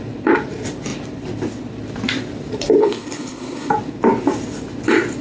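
A spatula and a mixing bowl knocking and scraping against each other and against metal cake pans as cake batter is scraped out: a series of separate sharp clicks and knocks, the loudest about half a second in and about four and a half seconds in.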